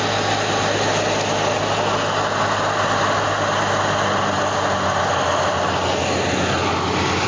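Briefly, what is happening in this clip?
Tractor-driven wheat thresher running at threshing speed: a loud, steady machine drone with a constant hum, as threshed grain pours from its chute.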